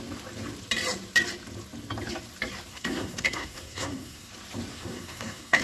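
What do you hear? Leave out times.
Chopped shallots and garlic sizzling in hot oil in a wok while a metal spatula stirs them, with irregular scrapes and clinks of the spatula against the pan. The aromatics are being fried until fragrant and lightly browned.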